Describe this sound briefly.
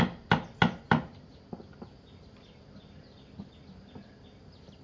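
A blade chopping in quick bursts of three to five strikes, with pauses between the bursts.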